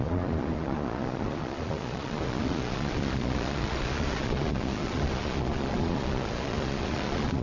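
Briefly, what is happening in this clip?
Steady heavy rain with rolling thunder.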